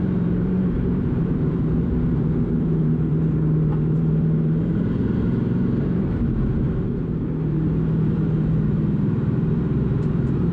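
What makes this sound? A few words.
race truck engine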